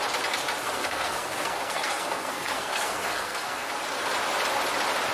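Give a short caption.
Steady rain: a dense, even hiss of falling drops with many small individual drop ticks.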